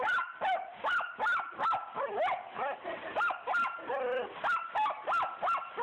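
Dachshund barking excitedly in rapid, repeated high-pitched barks, about three a second, at water hitting the window.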